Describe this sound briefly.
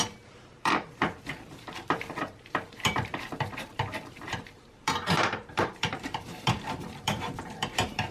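Phillips screwdriver unscrewing the CPU heatsink screws in a Dell Precision T5600: a long run of quick, irregular clicks and small metal scrapes as the screws are turned out.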